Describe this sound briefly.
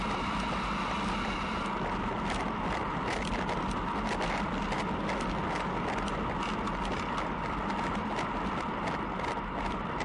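Steady, loud wind rush on the microphone of a camera carried by a moving racer, with frequent small clicks and knocks throughout.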